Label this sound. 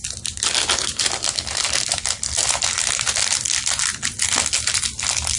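plastic bag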